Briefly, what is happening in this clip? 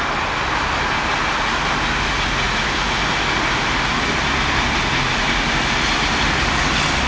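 British Rail Class 52 'Western' diesel-hydraulic locomotive D1062 Western Courier, its twin Maybach V12 engines running as it approaches and passes along the platform.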